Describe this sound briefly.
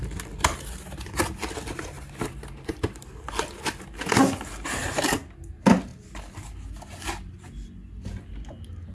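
A toy's cardboard box and card tray being handled and slid open: irregular clicks, taps and rustling.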